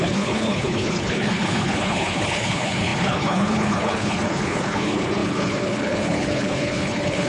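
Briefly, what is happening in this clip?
Steady hum of idling vehicle engines or machinery with indistinct voices in the background.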